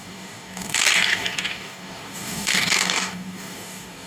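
Small hard candy-coated chocolates clattering onto a hard tabletop in two short bursts, one about a second in and another just before three seconds made of two quick clicks.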